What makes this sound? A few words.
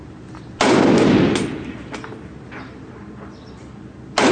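rifle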